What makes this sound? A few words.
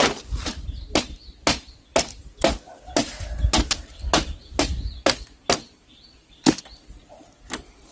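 bamboo knocking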